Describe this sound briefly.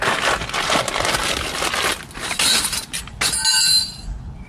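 Clear plastic parts packaging crinkling and rustling as it is handled, with many small crackles.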